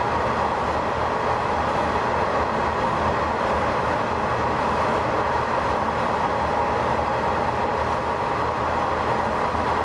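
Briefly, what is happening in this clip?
Sanriku Railway diesel railcar running steadily through a tunnel, heard from the cab: continuous engine and wheel-on-rail noise at an even level.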